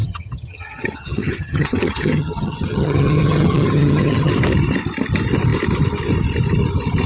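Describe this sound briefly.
Motorcycle ridden over a rough, rutted dirt track: engine running under heavy wind buffeting and jolting.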